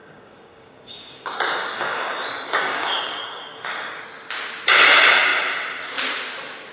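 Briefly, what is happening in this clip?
Table tennis rallies: the ball clicking sharply off the bats and the table in quick runs of hits. There are four bursts of play, with short pauses between points.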